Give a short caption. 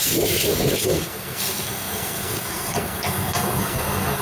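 Compressed air hissing from a heavy low-loader truck's air system in a quick series of short, sharp bursts, over a low steady rumble.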